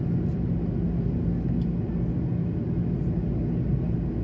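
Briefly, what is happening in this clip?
Steady cabin noise of an Airbus A330-200 in flight, heard from a window seat beside the wing: the drone of its General Electric CF6 turbofans blended with the rush of air past the fuselage, with a steady low hum underneath.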